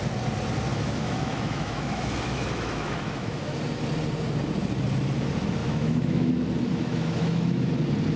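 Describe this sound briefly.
Steady low engine rumble of slow city traffic idling and crawling, with the Brabus-exhausted Mercedes G55 AMG's V8 among the vehicles.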